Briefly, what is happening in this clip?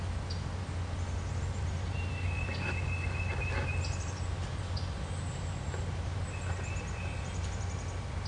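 Woodland songbirds calling.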